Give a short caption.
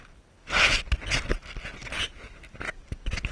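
Mountain bike setting off along a dirt forest trail, with the rider breathing hard and the bike giving scattered knocks and rattles over the ground.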